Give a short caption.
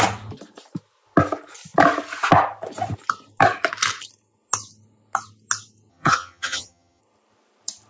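Small plastic fidget toys being worked by hand: irregular clicks, snaps and taps in clusters, starting with the buttons of a fidget controller pad and later the squeezing of a pea-pod popper.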